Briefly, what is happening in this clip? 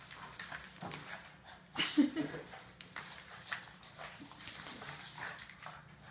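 Two Boston terriers playing tug of war with a toy, making dog play noises and scuffling on the rug.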